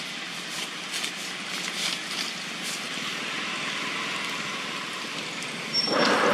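Steady outdoor background noise, a hiss with a few faint clicks, that turns suddenly louder about five and a half seconds in.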